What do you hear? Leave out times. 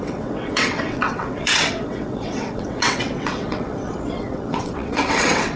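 Scattered light clicks and taps from handling false eyelashes and a small lash applicator with long fingernails: a dozen or so sharp ticks.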